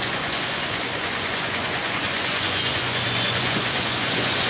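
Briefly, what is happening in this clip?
Heavy rain pouring down on a street, a steady hiss, with traffic moving on the wet road.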